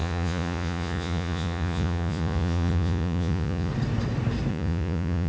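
Steady road and engine noise of a car cruising at highway speed, heard inside the cabin as a low, even rumble.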